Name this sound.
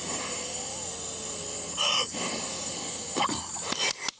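breathing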